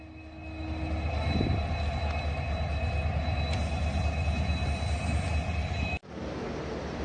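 Diesel locomotive running by with a deep, steady engine hum and a thin high whine, growing louder about half a second in. After a sudden cut about six seconds in, a WAP-7 electric locomotive drawing into a station gives a steadier, noisier rumble with a faint hum.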